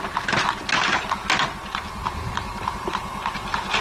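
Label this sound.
horse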